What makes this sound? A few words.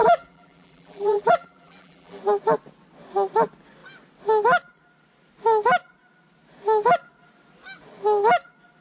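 goose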